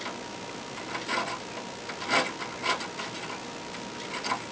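Micro carbide drill bit twisted by hand in a finger pin vise, scraping through a circuit board's through-hole: a few faint, irregular scratchy rasps, the loudest about two seconds in. The bit is grinding out hard corrosion left by battery leakage, crud that won't melt like solder.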